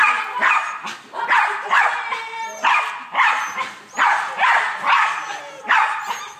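Small dog barking over and over, about two barks a second, while running an agility course.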